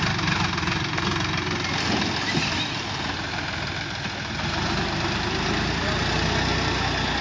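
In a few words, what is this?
tractor engine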